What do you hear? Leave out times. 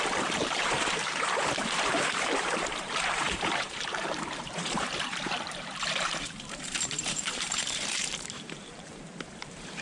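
A hooked pink salmon thrashing in shallow salt water, splashing repeatedly as it is drawn ashore.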